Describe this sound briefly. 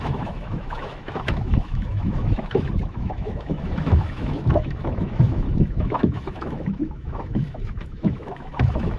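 Wind buffeting the microphone in irregular gusts on a small boat, with short knocks mixed in; no motor running.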